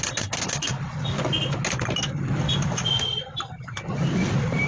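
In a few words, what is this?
starter motor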